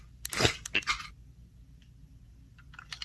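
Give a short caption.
Plastic toy trains being handled and set down on a bedspread.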